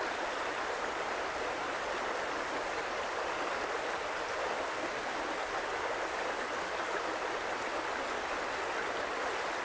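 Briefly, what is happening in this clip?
Creek water flowing, a steady, even rush without let-up.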